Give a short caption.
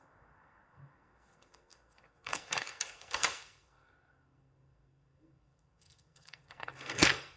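Spiral notebook pages being handled and turned: a series of short paper rustles, about ten spread through the stretch, with quiet gaps between.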